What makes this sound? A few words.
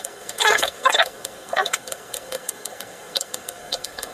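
computer mouse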